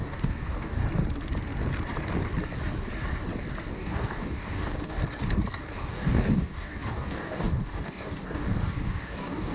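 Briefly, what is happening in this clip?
Wind buffeting the action camera's microphone over the rumble and rattle of a mountain bike rolling on a dirt singletrack, with a few sharp clicks and knocks along the way.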